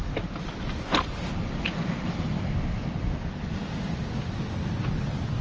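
Wind buffeting the microphone over the steady wash of surf, with a few short clicks, the sharpest about half a second in.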